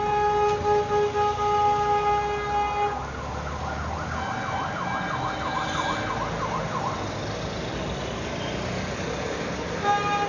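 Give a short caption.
Sirens and horns of vintage vehicles passing slowly.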